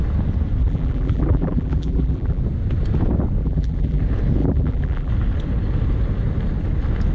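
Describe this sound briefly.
Mountain bike ridden down a dirt singletrack: wind buffeting the camera microphone over the rumble of knobby tyres on dirt, with scattered clicks and rattles from the bike.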